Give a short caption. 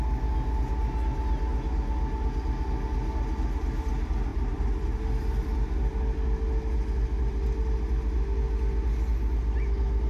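A TEP70 diesel passenger locomotive's engine runs with a heavy low rumble.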